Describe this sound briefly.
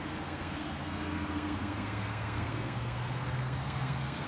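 Vehicle traffic on the road bridge overhead: engines droning low, shifting and rising in pitch and growing slowly louder, over the steady rush of the river, with a few faint bird chirps.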